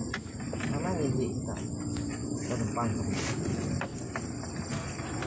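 A steady high-pitched insect chorus, with two sharp clicks, one about half a second in and one near the end.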